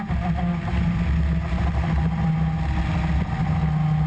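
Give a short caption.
Superkart's 250 cc two-stroke twin-cylinder PVP engine running hard.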